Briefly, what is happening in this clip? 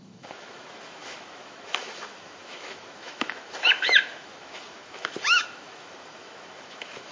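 Short high squeaks from a cat game on a tablet, the on-screen mouse squeaking as cats paw at it, with light taps and knocks of paws on the tablet in between. The squeaks come in two quick clusters.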